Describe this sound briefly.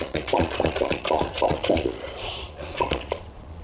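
A plastic tub of yellow slime being handled.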